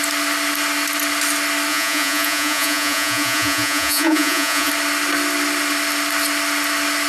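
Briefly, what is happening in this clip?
Small plastic puzzle parts clicking and tapping now and then as they are handled and fitted together while the puzzle's core is assembled, over a steady low hum.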